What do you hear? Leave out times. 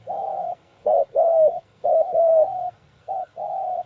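Spotted doves cooing in short repeated phrases, one after another.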